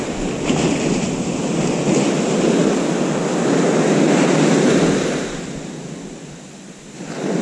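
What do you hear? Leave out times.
Small waves breaking and washing up a sandy beach, the surf swelling and fading in several surges, with some wind on the microphone.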